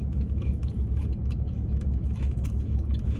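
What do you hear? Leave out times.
Steady low rumble of a car idling, heard inside the cabin, under scattered small clicks and crunches of someone eating fried shrimp and handling the food.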